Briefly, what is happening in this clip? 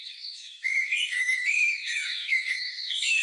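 Several songbirds singing and chirping.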